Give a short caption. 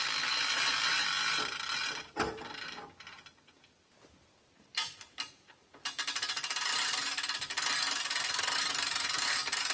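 Scattered light knocks and clicks.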